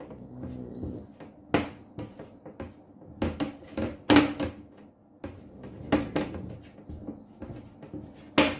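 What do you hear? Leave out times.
Pizza dough being mixed by hand in a glass mixing bowl: irregular knocks and clinks of fingers and the bowl against glass, with faint rustling of the flour and dough between them.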